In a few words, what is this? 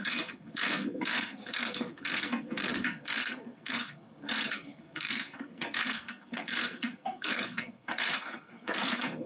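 ratchet wrench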